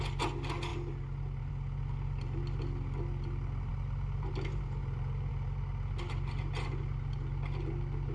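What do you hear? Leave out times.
Diesel engines of excavators and farm tractors running steadily, with scattered knocks and clatter as the excavator bucket dumps soil into a tractor trailer.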